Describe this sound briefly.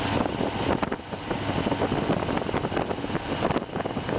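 Harley-Davidson Fat Bob's V-twin engine running steadily at riding speed, with wind rushing over the microphone.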